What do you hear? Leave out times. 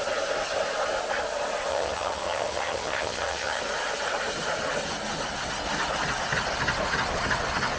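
Pressure washer jet spraying water onto a car's bodywork.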